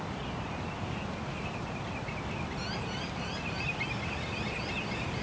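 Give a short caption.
Birds calling by a lake over a steady low hum of distant city traffic.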